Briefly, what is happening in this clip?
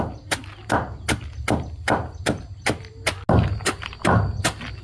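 Steady chopping.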